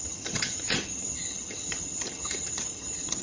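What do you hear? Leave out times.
Small screwdriver working screws out of a Redmi 2 phone's plastic back housing: scattered light clicks and taps.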